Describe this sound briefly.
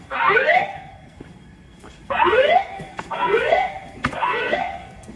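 Notifier voice-evacuation fire alarm speakers sounding a loud rising whoop tone in a temporal-three pattern.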